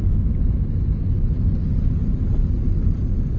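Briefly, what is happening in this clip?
Steady low rumble of a car's engine and tyres heard from inside the cabin while it drives along at low city speed.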